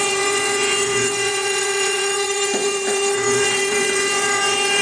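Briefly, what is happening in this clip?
CNC router spindle running with a steady high whine while a conical engraving bit cuts into a wet stone slab under a water-coolant spray, over a constant hiss of cutting and spray.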